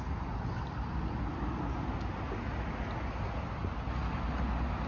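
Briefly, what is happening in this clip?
Steady outdoor street ambience: a low, even hum of distant road traffic, with a few faint clicks.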